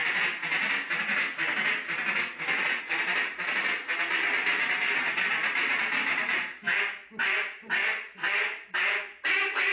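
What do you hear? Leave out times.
Red-Label cut-down duck call, a single-reed call with a threaded keyhole insert, blown in loud mallard hen quacking. Several quick strings of quacks are broken by short pauses for breath.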